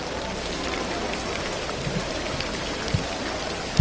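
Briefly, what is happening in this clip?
Diving-pool hall ambience: a steady hiss like water falling on water.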